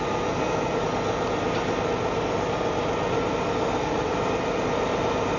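Crane truck's engine running steadily under load while its boom lifts a bundle of wooden wall forms, a constant hum with a few fixed tones.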